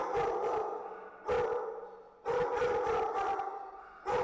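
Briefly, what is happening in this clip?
Dogs barking in shelter kennel runs, in four loud bursts of several barks each, with the sound echoing off the hard kennel walls and floor.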